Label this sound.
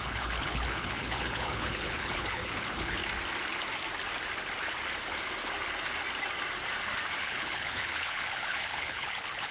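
stream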